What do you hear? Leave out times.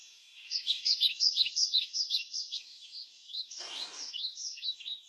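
Several small birds chirping and singing together.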